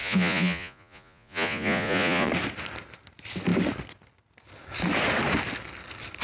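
Rustling, crinkling handling noise in several irregular bursts as the recording phone is moved about and rubbed.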